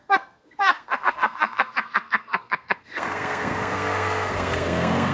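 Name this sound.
laughter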